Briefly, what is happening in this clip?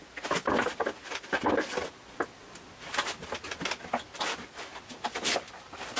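Irregular light wooden clicks, knocks and scrapes from handling and fitting a Zuckermann harpsichord's wooden lower guide back into the case, with a few louder clusters of knocking.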